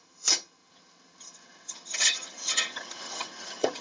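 Two sharp hammer taps, about half a second apart, on a thin steel part resting on a steel block, tapping out bends and dents; then light metallic clatter and scraping as the part is shifted on the block, with one more sharp click near the end.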